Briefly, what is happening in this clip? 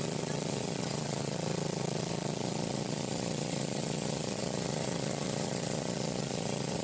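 Portable generator engine running steadily.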